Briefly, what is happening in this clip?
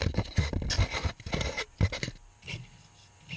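Close, rapid knocks, scrapes and rubbing as a Carisma GT24B mini RC buggy crashes into and jostles the floor-level camera.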